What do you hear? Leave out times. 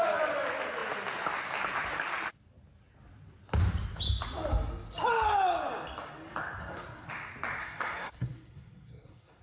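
Table tennis rallies: the plastic ball clicks rapidly back and forth off bats and table, with short high pings. Loud, drawn-out shouts break in.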